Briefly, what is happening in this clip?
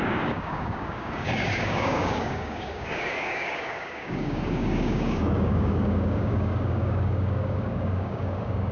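A run of outdoor rail and aircraft recordings cut together. Jet airliner noise comes first.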